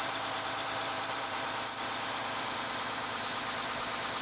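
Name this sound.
crane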